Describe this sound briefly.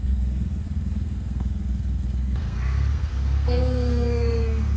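Steady low rumble of a vehicle's engine and road noise heard inside its cabin, moving slowly in a queue.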